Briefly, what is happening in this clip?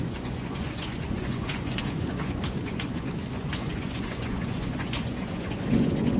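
Steady rain falling, with many small drop ticks.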